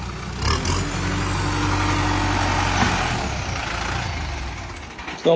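Kubota L5018 tractor's diesel engine running steadily, swelling about half a second in and fading away near the end.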